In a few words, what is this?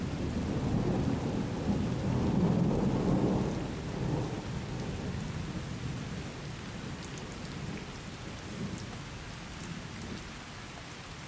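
thunderstorm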